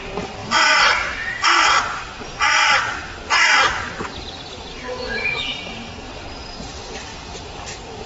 Quartier du Biéreau, Ottignies-Louvain-la-Neuve, Belgique - Lonely crow
Near a school, a lonely crow is calling because it's hungry.
Ottignies-Louvain-la-Neuve, Belgium